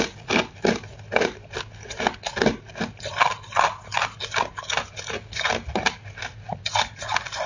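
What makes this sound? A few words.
ice chewing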